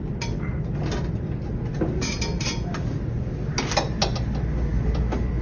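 Scattered light metallic clicks and clacks, some in quick little clusters, as a stiff old metal spring clip is worked off a pipe connection at the boiler's heat exchanger.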